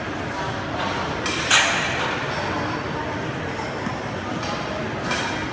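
Busy gym room sound with background voices, and a sharp, loud noise burst about one and a half seconds in, with a weaker one near the end.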